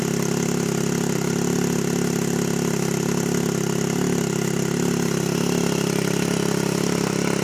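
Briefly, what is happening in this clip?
2010 Triumph Speed Triple's inline three-cylinder engine idling steadily through a Competition Werkes aftermarket exhaust, heard close to the muffler outlet.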